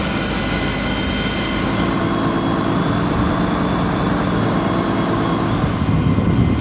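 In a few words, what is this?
fire engine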